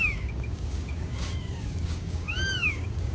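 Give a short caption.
Newborn kitten mewing.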